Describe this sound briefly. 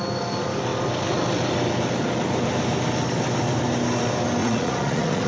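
A multi-unit diesel freight train passing close by, its locomotives working hard under load, including the streamliner CLP12. The steady engine drone gives way to the rumble of loaded hopper wagons rolling past.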